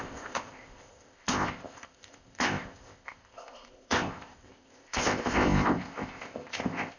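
Corrugated roofing sheets on a makeshift pole-and-sheet shelter banging and rattling as they are pulled down: several separate crashes about a second apart, then a longer clatter near the end.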